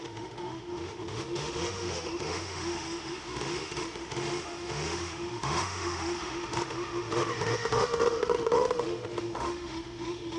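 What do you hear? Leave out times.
Motorcycle engine running.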